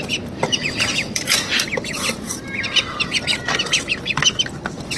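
Small caged birds chirping in quick, repeated short calls, with a few sharp knocks as a plastic seed cup is set into the wooden cage.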